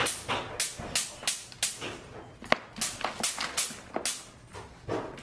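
Rapid scraping strokes of a hand tool digging soil and rubble, about three a second, with one sharp knock about halfway through.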